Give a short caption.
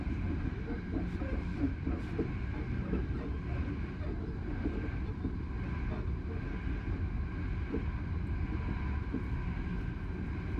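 Hankyu 8000 series electric train running between stations: a steady rumble of wheels on the rails with a faint steady whine over it and a few clicks.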